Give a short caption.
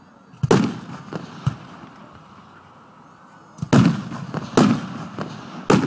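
Aerial fireworks shells bursting.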